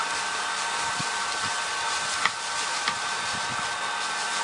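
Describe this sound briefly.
Fried rice sizzling in a nonstick frying pan while a wooden spoon stirs and scrapes it, over a steady whir from the induction cooktop.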